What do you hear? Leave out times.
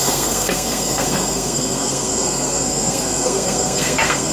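Interior of a CityElefant 471 double-decker electric multiple unit: a steady low hum and a steady high whine, broken by a few sharp clicks.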